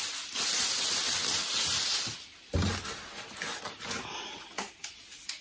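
Fabric rustling as clothing is pulled out of a cardboard box, with one thump about three seconds in and a few light clicks after it.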